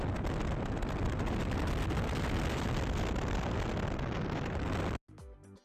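Loud wind rushing over the microphone with road noise from a car moving at highway speed, cutting off abruptly about five seconds in.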